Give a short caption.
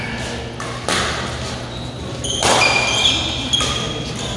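Badminton play: a few sharp racket-on-shuttlecock smacks.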